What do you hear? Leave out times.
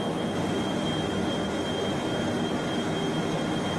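Paper-making machine plant running: a loud, steady industrial drone from the machinery and its pumps, with a constant high whine over it and no change in pace.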